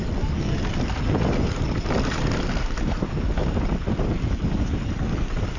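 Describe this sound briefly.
Wind buffeting the microphone over the rumble of a mountain bike's tyres on a loose gravel trail, with frequent small rattles and knocks from the bike on a fast descent.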